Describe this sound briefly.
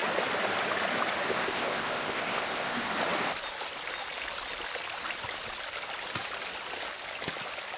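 Small forest creek running over rocks and little cascades: a steady rush of water.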